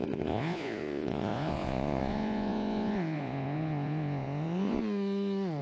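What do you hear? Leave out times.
Stihl 500i fuel-injected two-stroke chainsaw running at full throttle in a pine trunk.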